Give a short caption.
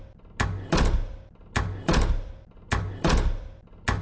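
Heavy wooden door being opened and shut over and over.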